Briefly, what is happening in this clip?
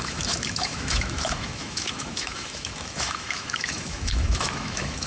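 Hands squeezing and rubbing soaked dried leaves in a little water in a metal wok: wet squishing and dripping, with many small irregular clicks and crackles.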